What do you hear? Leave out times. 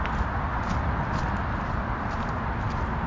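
Steady rushing noise of wind on a head-mounted camera's microphone, with scattered light clicks and rustles from walking across grass strewn with dry leaves.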